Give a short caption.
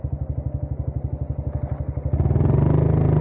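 Motorcycle engine idling with an even, rapid pulse.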